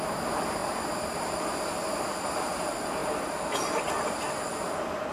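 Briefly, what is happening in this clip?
Prague metro train running at speed through a tunnel, heard from inside the car: a loud, steady rumble of wheels on rails.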